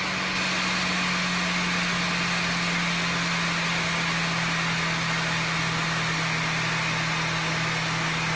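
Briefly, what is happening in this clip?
ACE 600-1 jet air start unit running steadily after its overhaul: a loud even rushing noise with a low steady hum.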